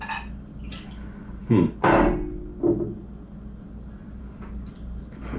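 Glassware set down on a hard stone tabletop about one and a half seconds in: a sharp knock with a brief glassy ring, then a softer knock about a second later.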